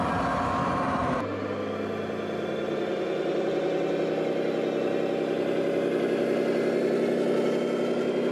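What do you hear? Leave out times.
Scale RC truck's diesel engine sound, running steadily at idle.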